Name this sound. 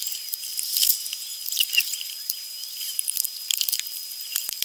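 LEGO bricks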